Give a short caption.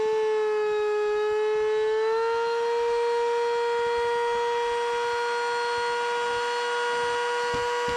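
Electric high-pressure air pump inflating an inflatable boat, running with a steady high whine.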